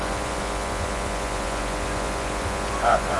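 Steady electrical hum from a microphone and sound system, held at an even level, with a brief vocal sound near the end.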